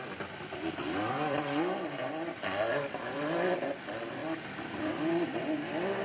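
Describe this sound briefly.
Rock bouncer buggy's engine revving hard on a dirt hill climb, its pitch rising and falling over and over as the throttle is worked.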